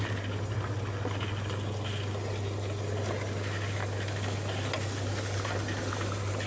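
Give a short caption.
A G-scale electric model railcar running along garden track and passing close by, with a steady low hum and wheel noise on the rails.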